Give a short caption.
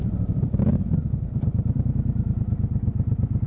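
Triumph 1200 parallel-twin motorcycle engine running at low revs, with three spells of throttle where it revs up and back down.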